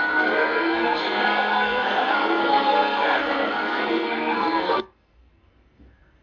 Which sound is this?
Sound effects > Human sounds and actions
concert line
waiting in line while Staind plays.